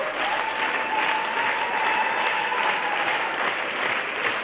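Concert-hall audience applauding steadily after a performance. A single long, high held tone sounds over the clapping, rising at first and then staying level until about three and a half seconds in.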